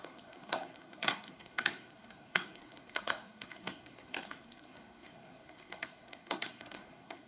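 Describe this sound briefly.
Hand screwdriver working screws into the metal side of a hard drive mounted in a NAS drive bracket.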